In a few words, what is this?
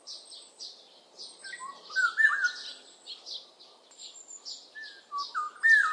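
oriole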